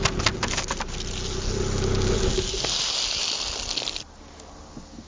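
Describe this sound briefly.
Car tyre rolling over and crushing crunchy objects, with the engine running.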